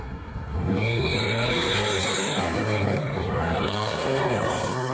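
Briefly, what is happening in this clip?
Dodge Charger 392 Daytona's V8 running at low revs.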